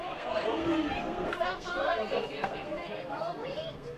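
Several people talking over one another close to the microphone: spectator chatter.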